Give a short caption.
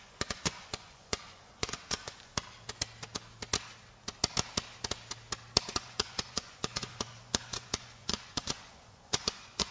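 Brocade Crown Blue Tip, a 175-shot single-tube firework, firing brocade shots in quick succession.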